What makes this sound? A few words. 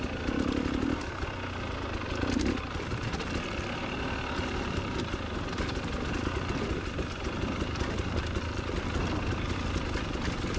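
dirt bike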